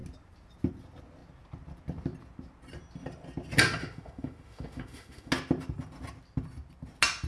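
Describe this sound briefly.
Metal parts and tools being handled and set down on a workbench: irregular knocks, taps and scrapes, with three louder clanks that ring briefly.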